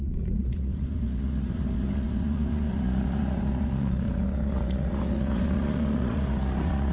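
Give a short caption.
ATV engine running steadily as the quad rides over a rough, muddy trail, with knocks and rattles from the bumps.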